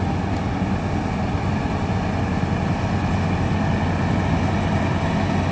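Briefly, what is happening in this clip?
Maxxi Bimo 102L rice combine harvester running while it cuts standing rice: a steady heavy engine hum with the rushing of the cutter and threshing gear.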